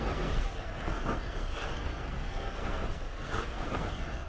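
Riding noise from an electric off-road motorbike going over dirt bumps: a steady rushing of tyres and air with scattered knocks and rattles from the bike.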